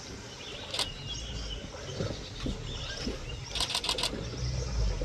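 Birds chirping in the background, broken by short runs of sharp clicks: one just after the start, one about half a second in and four in quick succession about three and a half seconds in. A low rumble builds near the end.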